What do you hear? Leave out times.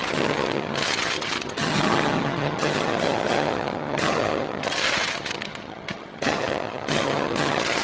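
Aerial firework shells bursting in quick succession: a near-continuous run of bangs and crackling with hardly a gap.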